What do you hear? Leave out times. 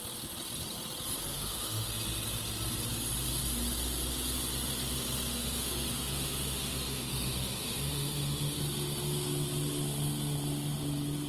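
Diesel multiple unit standing at the platform with its engines idling.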